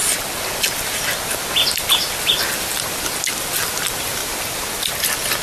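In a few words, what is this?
bird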